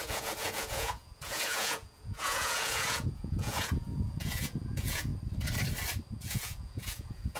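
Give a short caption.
Flat steel trowel scraping and smoothing wet cement mortar on a floor, in repeated strokes with short pauses between them.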